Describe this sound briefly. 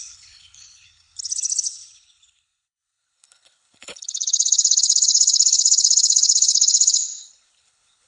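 Chipping sparrow calling and singing: a few sharp, high chips that come more slowly.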